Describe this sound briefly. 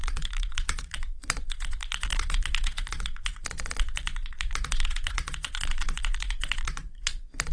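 Rapid, steady typing on a mechanical keyboard with MX-style switches whose keycaps sit on ergonomic tilter adapters, a fast run of key clicks with a few brief pauses. A faint low hum lies underneath.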